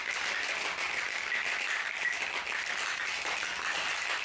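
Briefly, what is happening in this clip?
Ice cubes rattling inside a cocktail shaker as a drink is shaken.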